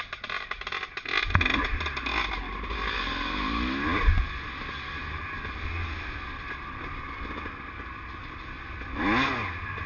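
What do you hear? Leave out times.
Off-road engines running while riding a rough dirt trail, with steady wind rush over the microphone.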